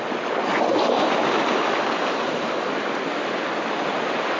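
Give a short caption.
Ocean waves breaking and washing up a beach: a continuous rush of surf that swells and ebbs as each wave comes in, with a few short, sharper splashes.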